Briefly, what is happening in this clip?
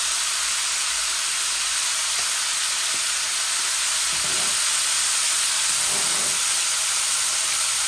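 Rohu fish and diced papaya with onion frying in hot oil in pans on a gas hob, a steady sizzle.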